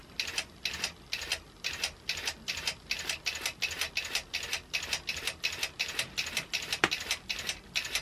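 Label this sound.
sewing machine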